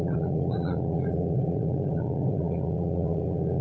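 A steady low mechanical hum, with a few faint small clicks in the first second or so.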